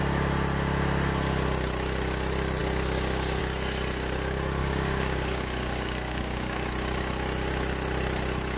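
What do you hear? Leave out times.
Small engine driving a table saw's large circular blade, running steadily as a santol wood board is ripped lengthwise into a plank.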